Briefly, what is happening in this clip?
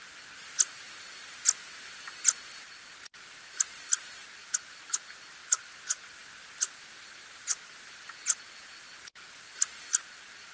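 Recording of the Ussuri tube-nosed bat (Murina ussuriensis) calling.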